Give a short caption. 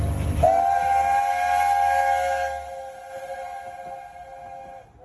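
Narrow-gauge steam locomotive's whistle blowing a chord as the train passes.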